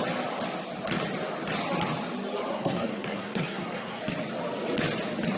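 A basketball bouncing on a gym floor in irregular thuds during play, over indistinct voices, with a brief high squeak about one and a half seconds in.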